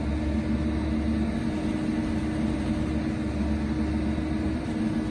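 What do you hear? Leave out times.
Steady engine hum from pipe-bursting equipment running during a pipe burst.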